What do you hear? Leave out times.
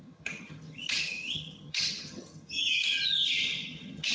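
Black-capped lory giving a string of short, harsh screeches, about six, each starting abruptly.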